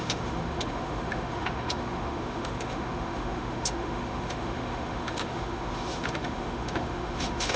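Table knife clinking against a small jar and a plate as spread is scooped out and spread on crackers. Scattered light clicks, the sharpest about five seconds in, and a short scrape near the end.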